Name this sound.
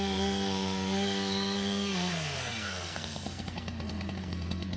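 chainsaw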